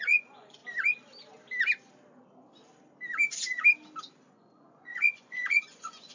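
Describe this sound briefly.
Male cockatiel giving its breeding call.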